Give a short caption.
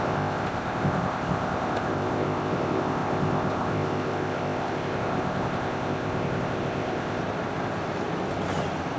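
Steady road and engine noise of a car driving on a paved highway, heard inside the cabin.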